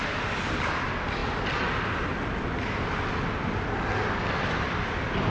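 Steady rumbling din of an indoor ice hockey rink during play, with a few brief hissing scrapes of skates on the ice.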